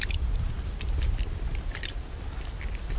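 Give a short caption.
Steady low rumble of wind on the microphone, with scattered small clicks and crunches of snow and ice being handled close by.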